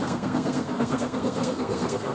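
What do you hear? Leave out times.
Steam locomotive sounds.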